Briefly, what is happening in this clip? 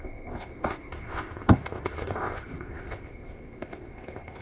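Picture-book pages being handled and turned: soft paper rustles and taps.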